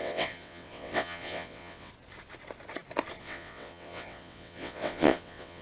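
A small cardboard box and its packaging handled by hand: irregular rustles, scrapes and light taps, with one sharper knock near the end.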